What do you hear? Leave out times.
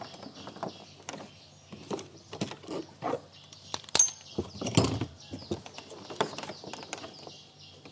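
Irregular clicks, knocks and rustles of a padded kayak seat's straps and clips being handled and fastened onto a plastic sit-on-top kayak, with faint bird chirping in the background.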